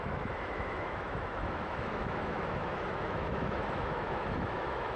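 Container freight train running across a concrete railway flyover: a steady, continuous rumble of wheels and wagons.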